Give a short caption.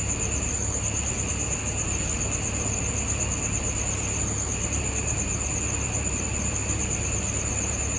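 Night insects trilling in a steady, high-pitched drone that does not let up, with a faint low hum underneath.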